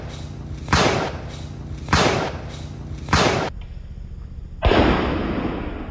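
Four sharp outdoor bangs, the first three evenly spaced about a second and a quarter apart and the fourth after a short gap. Each bang has a short echoing tail.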